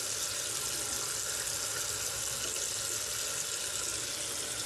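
Bathroom faucet running steadily into a sink.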